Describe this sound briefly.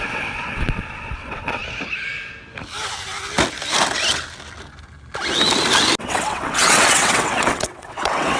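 Traxxas short-course RC truck driving hard on loose dirt: a high-pitched motor whine, tyres spraying dirt and gravel, and several sharp knocks as it tips and tumbles.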